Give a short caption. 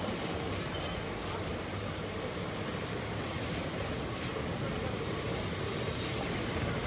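Passenger coaches of an Indian Railways train rolling steadily past close by: a continuous rumble and clatter of wheels on rail.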